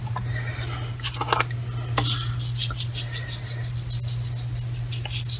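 Silver embossing powder being shaken from a small jar onto a card in a metal tray: faint, rapid ticking and light rustling.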